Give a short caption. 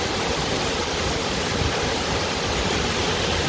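Waterfall: falling water making a steady, even rushing noise.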